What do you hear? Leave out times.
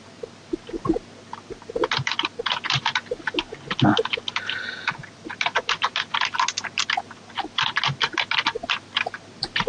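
Computer keyboard typing: several quick runs of keystrokes with short pauses between them.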